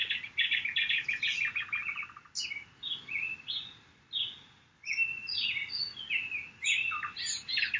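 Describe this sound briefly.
Songbirds chirping and singing, several overlapping songs with quick calls and rapid trills.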